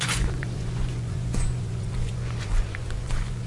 walk with surprise, Šturmovci, Slovenia - moment
walk with surprise - rise of a partridge